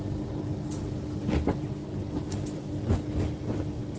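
Clothes being handled: a few soft knocks and rustles over a steady low hum.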